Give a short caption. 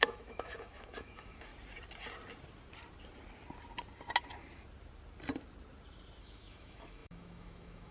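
Camp cooking gear and plastic packaging being handled: a series of sharp clicks and knocks.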